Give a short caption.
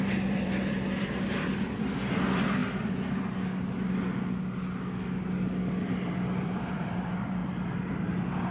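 Unlimited hydroplane's gas turbine engine running: a steady low drone that eases slightly lower in pitch.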